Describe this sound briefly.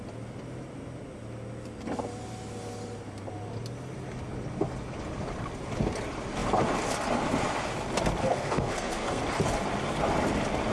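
Land Rover Discovery 3 driving slowly over rough off-road ground, heard from inside the cabin: a steady low engine hum under tyre and road noise, with scattered knocks and rattles.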